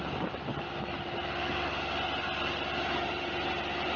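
Belarus 510 tractor's diesel engine running steadily, hitched to a double disc harrow dug into the soil.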